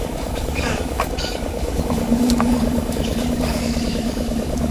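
A vehicle engine idling steadily, with an even, fast pulsing rumble and a steady hum joining it about two seconds in.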